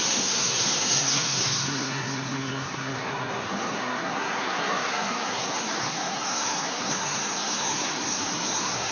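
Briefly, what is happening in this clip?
Dense, steady chatter and squealing of calls from a huge flock of small blackbirds massed on and around power lines, with a low traffic hum underneath.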